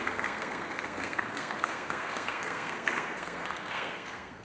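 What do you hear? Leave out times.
Audience applauding.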